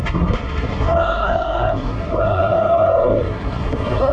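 A man leaning out of a moving pickup's window lets out three long drawn-out shouts: the first held on one note, the next two rising and falling in pitch. Heavy wind rumble on the microphone underneath throughout.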